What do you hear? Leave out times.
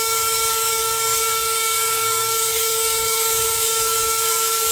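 Small electric motor of an RC excavator's wood-cutter attachment whining at high speed.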